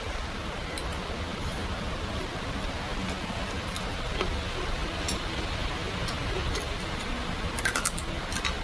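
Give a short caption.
Irregular light clicks and clinks of small hard objects over a steady hiss.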